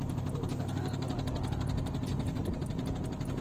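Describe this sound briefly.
Fishing boat's engine running steadily under way, a constant low hum with an even, rapid beat.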